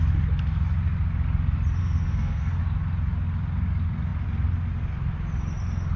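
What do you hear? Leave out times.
Steady low rumble in the background, with three short, faint high chirps and a few light clicks on top.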